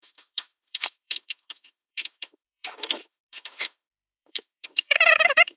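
Sped-up clicks and ticks of hands and a socket tool working around the ignition coils and their bolts, coming irregularly several times a second. A short, warbling, pitched chatter stands out about four and a half seconds in.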